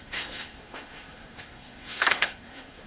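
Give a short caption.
Scattered soft rustles and light clicks.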